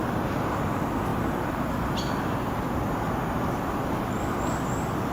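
Steady outdoor street ambience of distant traffic hum, with a few faint, high bird chirps just after the start and again about four seconds in, and one faint click about two seconds in.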